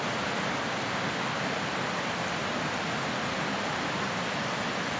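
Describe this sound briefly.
Steady rushing of a fast mountain river tumbling over rocks: an even, unbroken whitewater noise.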